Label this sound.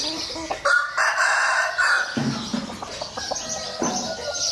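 rooster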